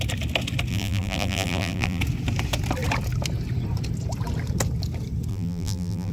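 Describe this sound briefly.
Steady wind rumble on the microphone with scattered light clicks and rattles.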